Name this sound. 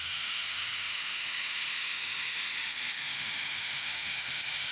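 car engine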